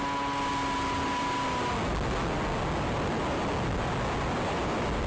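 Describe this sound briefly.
Small electric motor of an Aerobird Challenger RC plane whining at a steady pitch over constant hiss.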